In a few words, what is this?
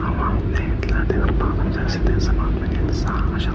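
whisper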